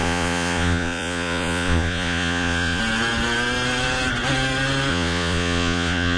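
The two-stroke engine of a LEM LX4 mini motocross bike running under load while it is ridden, its freshly repaired clutch holding without slipping. The note dips briefly twice, then rises in pitch about four and a half seconds in. Wind rushes over the helmet-mounted microphone.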